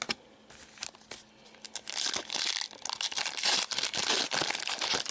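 Hands handling trading cards close to the microphone: a few light clicks, then from about two seconds in a dense stretch of crinkling and rustling lasting about three seconds.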